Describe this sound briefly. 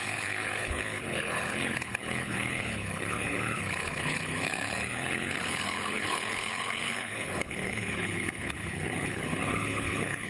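Racing lawn tractor's small engine running hard at high revs.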